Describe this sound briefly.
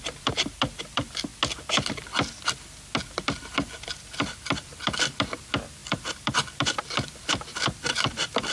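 Mallet striking a Japanese V chisel (sankaku-tataki-nomi) as it cuts into wood.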